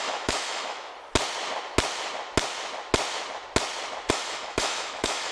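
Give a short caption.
Sig Sauer P365XL 9mm pistol firing its first magazine, the first shots from the brand-new gun.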